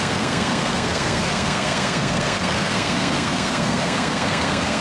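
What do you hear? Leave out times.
Heavy hurricane rain and wind, a loud, steady rushing hiss.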